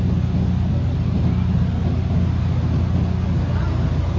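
Large truck engines running with a steady, low drone as a tarp-covered cargo truck pulls slowly away.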